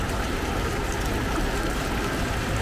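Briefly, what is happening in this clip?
Steady city street ambience: an even background of traffic rumble with no distinct events.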